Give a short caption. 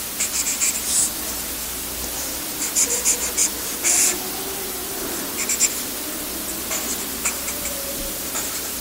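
Marker pen drawing on paper: faint, intermittent squeaks and scratches of the felt tip as short lines are drawn one after another.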